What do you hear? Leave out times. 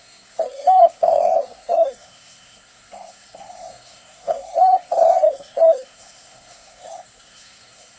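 Spotted dove (tekukur) cooing.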